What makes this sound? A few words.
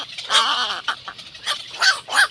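egret chick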